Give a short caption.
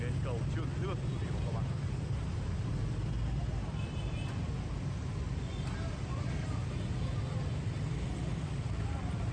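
Dense city street traffic: a steady rumble of motorbikes, cars and a bus passing close by, with passers-by talking now and then.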